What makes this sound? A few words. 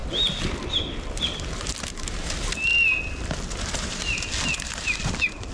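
bird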